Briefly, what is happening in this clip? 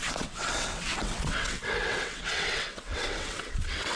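A rock climber's hard, rhythmic breathing close to a helmet-mounted microphone as he works up a granite crack. Occasional sharp clicks and scrapes of hands, shoes and gear on the rock.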